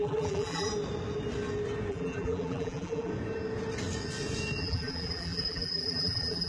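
Circus train's loaded flatcars rolling past close by: a continuous rumble of steel wheels on the rails with a steady ringing tone, and a thin high-pitched wheel squeal joining about five seconds in.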